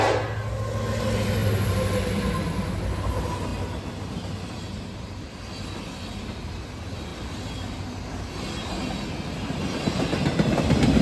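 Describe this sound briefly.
Union Pacific freight train passing close by. The horn cuts off in the first moment and the diesel locomotives rumble past.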